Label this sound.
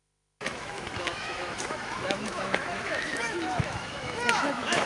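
football match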